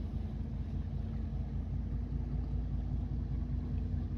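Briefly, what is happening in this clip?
Steady low drone of a vessel's diesel engine, growing slowly louder, with wind rumbling on the microphone.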